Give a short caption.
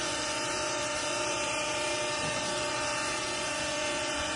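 Hydraulic power unit of a small vertical baler, its electric motor and pump running with a steady whine.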